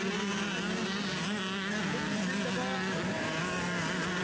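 A pack of motocross bikes racing at once, several engines running at different pitches that waver up and down as the riders work the throttles, growing nearer as the bikes come through the turn.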